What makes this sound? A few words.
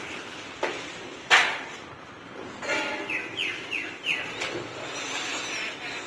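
footsteps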